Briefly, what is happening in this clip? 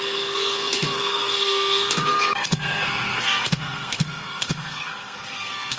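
Pneumatic nail gun firing nails into pallet-wood trim: sharp repeated clacks, sometimes several in quick succession, with pauses between runs. A steady tone runs in the background and drops out now and then.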